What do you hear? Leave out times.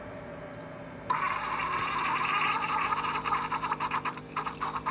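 Mr. Coffee single-serve K-cup brewer humming.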